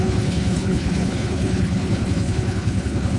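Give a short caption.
Heavy farm machinery engine running at a steady pitch during corn silage chopping, slowly growing quieter.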